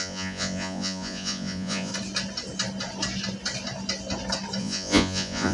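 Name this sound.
oven timer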